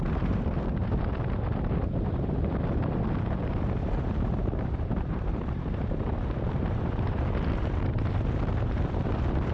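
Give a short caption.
Wind rushing over the microphone of a motorcycle ridden at moderate road speed, with the engine and tyres running underneath. It is a steady, loud, mostly low rumble with no clear changes.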